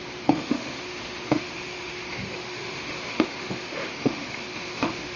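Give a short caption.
Chicken pieces sizzling steadily as they fry in an aluminium wok. A metal ladle stirs them, knocking and scraping against the pan now and then.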